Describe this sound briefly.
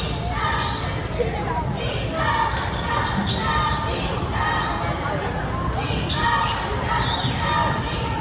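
A basketball being dribbled and bouncing on a hardwood gym floor during play, with short sharp impacts scattered through, over spectators talking in a large gymnasium.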